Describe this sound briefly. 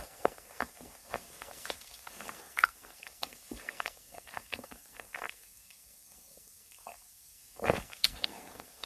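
Lindt white chocolate bunny being bitten and chewed close to the microphone.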